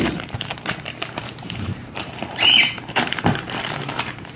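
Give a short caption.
Gift-wrapping paper crinkling and rustling as a present is handled and torn open, in many short crackles.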